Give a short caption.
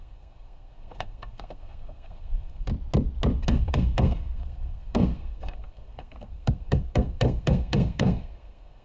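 A sheet of heavy kraft paper crinkling and rustling as it is pressed against a plank wall.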